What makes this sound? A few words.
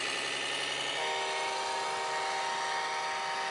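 RC truck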